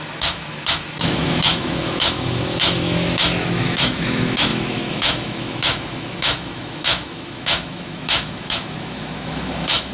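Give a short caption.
Hand hammer striking a hot steel sickle blade on an anvil block.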